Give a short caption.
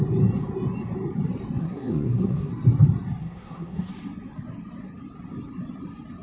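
Car driving on a highway, heard from inside the cabin.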